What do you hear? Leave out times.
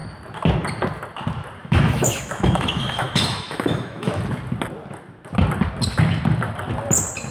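Table tennis rally: the ball clicking off the rackets and the table in quick alternation, with more ball clicks from neighbouring tables and faint voices echoing around a large sports hall.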